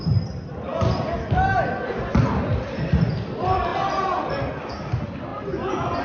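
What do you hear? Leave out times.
Echoing gym noise during a volleyball game.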